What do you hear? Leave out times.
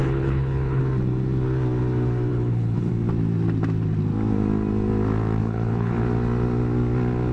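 Yamaha R15 sport bike's single-cylinder engine running under way.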